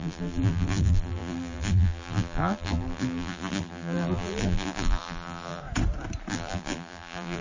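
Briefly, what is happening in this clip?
Ice axe picks and crampon front points striking hard snow and ice in uneven runs of sharp knocks and crunches as climbers kick and swing their way up an ice wall.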